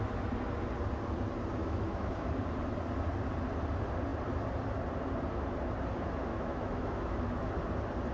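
Rubber-tyred Montreal Metro train running through a tunnel, heard from inside the car: a loud, steady rumble with a faint steady hum over it.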